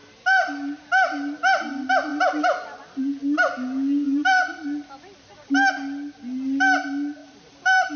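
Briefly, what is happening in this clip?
Siamangs calling loudly as a group.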